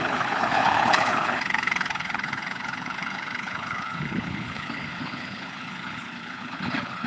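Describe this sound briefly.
CLAAS Talos 240 tractor's diesel engine running under load as its front blade pushes and grades soil.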